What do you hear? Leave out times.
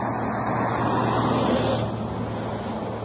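A motor vehicle passing on a nearby road.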